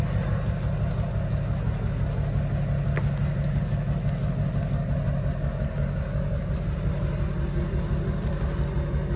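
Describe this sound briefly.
A truck engine running steadily while skidding logs.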